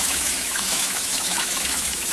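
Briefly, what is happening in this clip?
Water running from a shampoo-bowl sprayer hose onto hair and into the sink.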